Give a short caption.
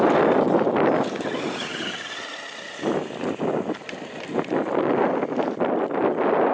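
Electric RC Humvee running on a three-cell LiPo, driven over gravel: a loud, noisy rush of tyres on gravel and wind on the microphone that swells and drops as the truck speeds up and slows, with brief whines from the motor.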